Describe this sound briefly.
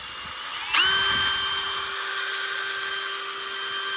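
Ryobi brushless cordless drill spinning a foam buffing pad against an acrylic aquarium panel to polish it with cutting compound.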